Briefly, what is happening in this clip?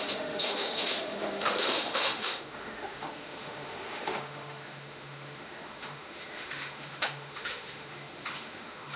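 Cockatiel's beak pecking and tapping at a hard plastic container lid.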